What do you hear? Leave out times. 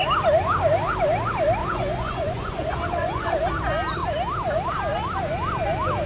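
Emergency vehicle siren on a fast yelp.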